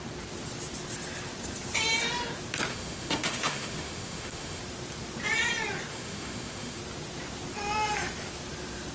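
A house cat meowing three times: short, faint calls a few seconds apart, with a few small clicks in between.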